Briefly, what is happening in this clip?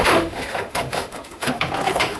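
Old, rotted steel transmission cooler lines being twisted and tugged out of their fittings on an Allison transmission: irregular metallic clicks, rattles and scraping.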